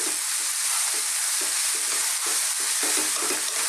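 Rice and diced courgette sizzling as they fry in an oiled pan, with a wooden spoon stirring and scraping through them in quick repeated strokes.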